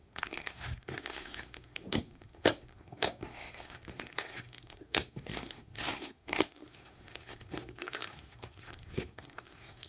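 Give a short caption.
Hands squishing, stretching and pressing a large mass of sticky slime studded with foam beads, giving rapid sticky crackles and pops.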